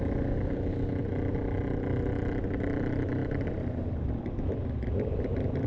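Kawasaki ZX-10R's inline-four engine running at road speed, heard from the rider's seat under heavy wind rush on the microphone. The steady engine note eases off about three and a half seconds in as the bike slows.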